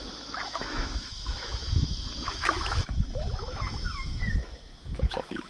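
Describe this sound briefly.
Water sloshing and splashing around legs wading in a shallow river.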